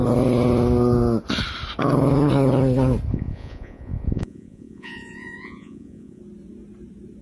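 A small dog vocalizing twice, two drawn-out calls of about a second each, begging for more. A few seconds later a cat gives one short meow.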